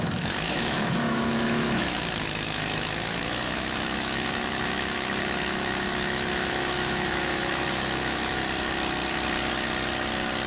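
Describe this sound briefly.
Super Stock garden pulling tractor engine running hard and steady while dragging a weight-transfer sled.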